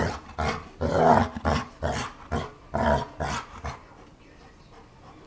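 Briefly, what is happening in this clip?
A dog play-growling in rapid, repeated bursts while tugging on a toy.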